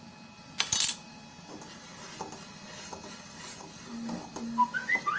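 A metal spoon knocking and scraping against a cooking pot, with one loud scrape about a second in and lighter clicks and knocks after it.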